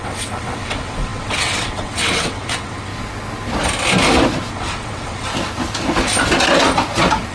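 Small objects being handled and put down on a wooden workbench: three short spells of clattering and rustling, the loudest near the end, over a steady low hum.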